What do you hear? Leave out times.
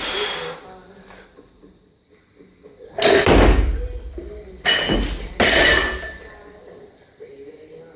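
67 kg barbell with bumper plates being snatched and set down.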